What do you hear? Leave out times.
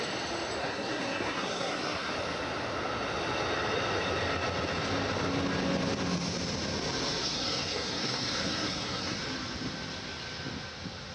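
Amtrak Downeaster passenger train with a GE P42 diesel locomotive approaching with a growing engine drone and sounding its horn in two long blasts.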